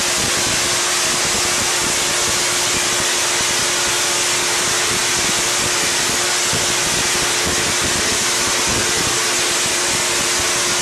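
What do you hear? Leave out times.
Half-wave Tesla coil, driven by a 10 kVA pole transformer, firing continuously: a 50-inch spark arcs between its two toroids with a loud, steady, crackling buzz and a constant pitched tone running through it.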